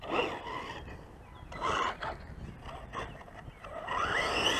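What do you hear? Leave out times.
Losi Lasernut U4 RC buggy's electric motor whining as it is driven over loose dirt.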